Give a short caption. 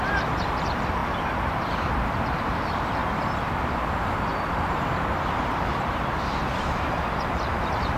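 Steady outdoor background noise, a low rumble under an even hiss.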